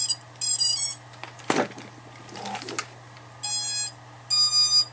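Diatone GTR-90 quadcopter's ESCs playing their startup tones through the brushless motors as a fully charged LiPo is plugged in: two quick bursts of stepped beeps near the start, then two longer beeps near the end. Brief handling noise comes in between.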